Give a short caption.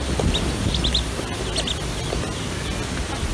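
Ducklings peeping faintly in short, scattered cheeps, a few close together at a time.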